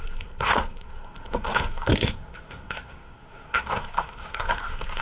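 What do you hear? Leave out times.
Plastic shrink wrap being torn off a sealed trading-card hobby box and crumpled: several separate sharp crinkling tears.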